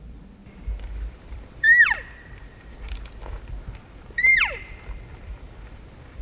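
Cow-elk mew calls, three in a row about two and a half seconds apart, each a short high nasal note that bends up slightly, then slides steeply down in pitch.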